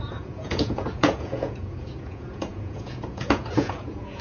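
Sharp plastic clicks and knocks from plugging a power plug into a power-strip socket and handling the cables around it. There are a few about a second in and two more about three and a half seconds in.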